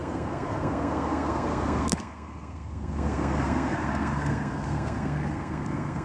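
Steady road traffic noise. A single sharp click comes a little over one and a half seconds in, and the noise drops away for about a second before it returns.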